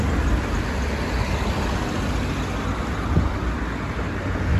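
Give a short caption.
Street traffic.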